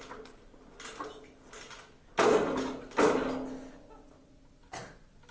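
A pull-down projector screen being tugged and worked on its spring roller, not yet catching: two sharp clanks from the screen and its case a little under two and a half seconds in, each ringing briefly, with faint rattling around them and a single click near the end.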